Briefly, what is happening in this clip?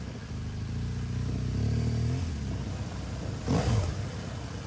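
Motorcycle engine running under way, its pitch rising and falling as the throttle is opened and eased off a few times.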